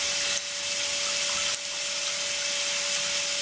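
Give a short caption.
Ultrasonic cleaning tank running with circulating water: a steady hiss of flowing water and cavitation.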